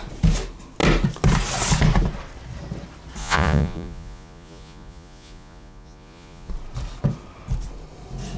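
Computer keyboard keys and mouse buttons being pressed, heard as a handful of separate sharp knocks and thuds. The loudest comes about three and a half seconds in, there is a lull in the middle, and a few lighter knocks come near the end.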